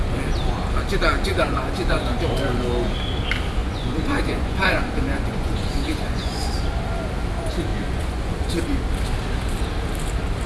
龍圖公園, Da’an Dist., Taipei City - Morning in the park
Morning in the park